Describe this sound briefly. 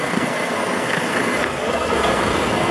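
Heavy trucks' diesel engines running at idle, a steady low rumble.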